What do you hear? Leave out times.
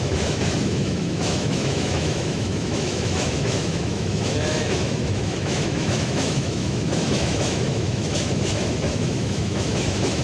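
Express passenger train running over a river bridge, heard from inside a coach: a steady rumble with irregular clatter from the wheels.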